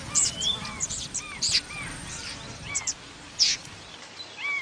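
Birds calling over a faint natural background: a short arching chirp repeats roughly every half second, mixed with quick, sharp, high-pitched chips.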